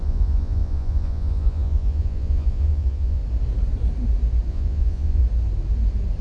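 Amtrak passenger train running at speed, heard from inside the carriage: a loud, steady low rumble of wheels and running gear on the track.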